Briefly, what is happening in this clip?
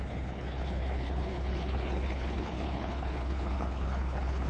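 Road traffic heard from a moving motorcycle: engines and tyre noise.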